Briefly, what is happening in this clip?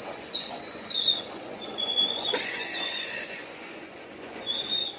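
Freight hopper cars rolling slowly by on steel wheels: a rumble of wheels and rail that builds, with scattered clicks over the rail joints.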